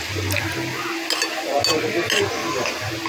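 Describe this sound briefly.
Metal spoon clinking and scraping against a plate during a meal: a scatter of short, sharp clinks.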